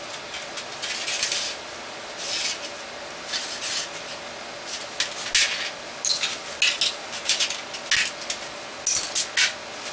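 Sheet steel pieces shifted and pressed together on a concrete floor while a patch pattern is traced: scattered light metallic clicks and clinks in the second half, the sharpest about five seconds in and a quick run of them around ten seconds.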